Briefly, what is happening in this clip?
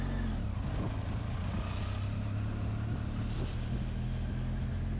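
Motorcycle engine running steadily at low speed, a low hum under wind noise on the microphone.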